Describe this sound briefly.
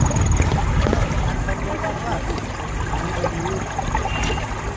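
Shallow river water flowing and trickling along a sandy bank.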